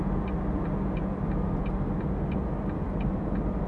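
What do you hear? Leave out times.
Semi-truck diesel engine running steadily, heard from inside the cab while the truck backs into a parking space.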